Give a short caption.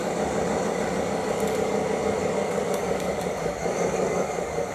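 Tamiya King Hauler RC dump truck's sound unit playing a diesel truck engine, the revs rising and falling slowly several times as the truck drives.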